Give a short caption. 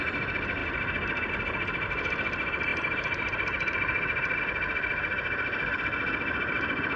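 O gauge model train running on garden track: the locomotive's motor and gears whine over the rumble of the wheels on the rails.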